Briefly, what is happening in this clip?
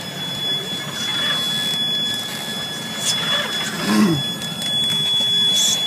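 Traxxas Summit RC rock crawler's electric drive giving a high, steady whine that breaks off now and then as it crawls slowly over wooden boards.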